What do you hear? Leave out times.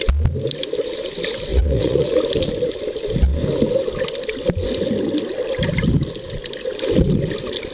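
Muffled underwater sound picked up by a submerged camera: water gurgling and sloshing, with irregular low swells.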